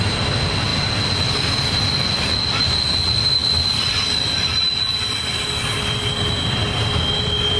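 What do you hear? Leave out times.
Double-stack intermodal well cars rolling steadily past on a tight curve. The wheels rumble on the rails under several high, drifting squeal tones that fade in and out: wheel flanges grinding against the rail in the curve.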